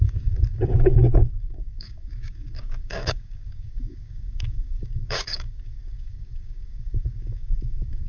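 Underwater sound picked up through a GoPro's housing while snorkeling: a steady low rumble of water moving against the camera, scattered small clicks, a louder rushing swell about half a second in, and two short bursts of hissing noise around the middle.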